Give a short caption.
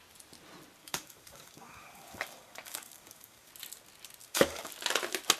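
Plastic wrapping being handled and torn open around cardboard game tile sheets.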